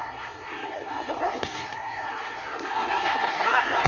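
A crowd of men shouting and yelling over one another, with one sharp bang about one and a half seconds in.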